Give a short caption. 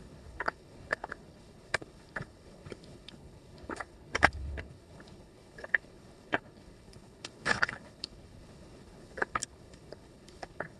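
Wooden jigsaw puzzle pieces clicking and tapping against each other and the cork board, irregularly, as they are picked up and set down by hand.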